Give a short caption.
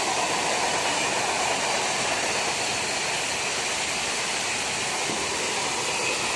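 Passenger train hauled by a Siemens Vectron electric locomotive running past.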